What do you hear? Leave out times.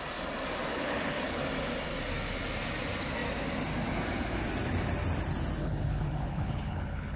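Hummer H2's V8 engine running as the truck drives slowly through deep snow, its tyres churning.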